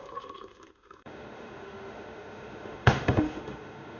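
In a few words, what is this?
folder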